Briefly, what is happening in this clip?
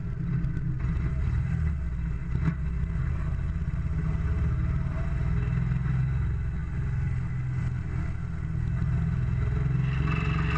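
Moto Guzzi Le Mans II's air-cooled transverse V-twin under way on the road, with the engine note rising and falling as the throttle opens and closes.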